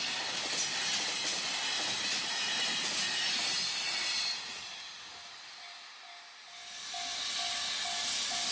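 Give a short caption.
Freight trains passing a level crossing at speed, with loud wheel clatter over the rail joints.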